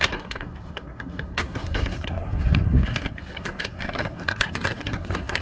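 Clear plastic hardware bag crinkling, with quick irregular clicks of the hardware inside it as gloved hands dig through it, and a dull bump about halfway through.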